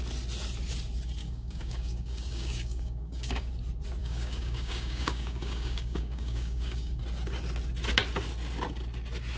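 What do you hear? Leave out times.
Paper and cardboard gift packaging being handled and unwrapped: a box, ribbon and tissue paper rustling, scraping and crinkling, with several sharp clicks and knocks.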